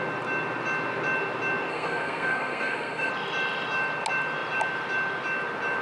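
Railroad grade-crossing warning bell ringing steadily over a low rumble, with two sharp clicks about four and four and a half seconds in.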